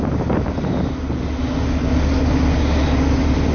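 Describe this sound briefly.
Wind buffeting the microphone on the deck of a large ship under way, over the ship's steady low hum.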